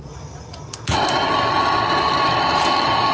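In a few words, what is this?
gas torch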